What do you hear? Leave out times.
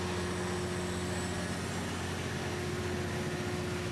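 Steady machinery drone in the engine room of a steam-powered sternwheel riverboat: a constant low hum with a couple of steady higher tones over a hiss of running equipment.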